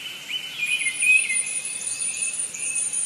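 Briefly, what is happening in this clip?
A spring morning chorus of several songbirds: repeated trilled songs overlap throughout.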